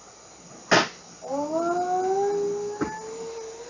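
A short click about a second in, then a faint, drawn-out vocal call that slowly rises in pitch for about a second and a half.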